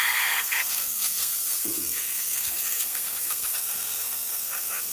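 Airbrush hissing as it sprays metallic paint onto small die-cast metal parts, louder for the first second. The air pressure has been lowered for the small parts.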